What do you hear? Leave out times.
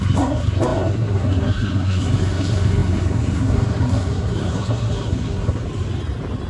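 Union Pacific diesel locomotive running hard as it accelerates past.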